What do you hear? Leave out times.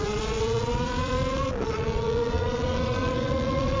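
Bored-up 300cc Kawasaki ZX25R inline-four engine running at very high revs under hard acceleration.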